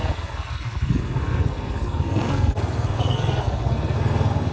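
Motorbike engine running as the bike rolls slowly along the street, a steady low rumble, with one sharp click a little past halfway.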